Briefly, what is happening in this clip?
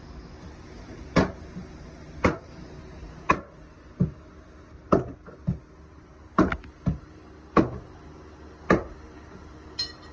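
Hammer blows on old hardwood floorboards nailed to the joists, knocking loose boards that run under the wall. A burst of quick, irregular knocks and clatter comes first.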